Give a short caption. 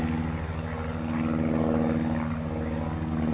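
Light propeller aircraft engine droning overhead.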